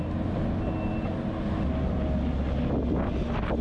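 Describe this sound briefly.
Diesel engine of earthmoving equipment running steadily while digging and loading dirt.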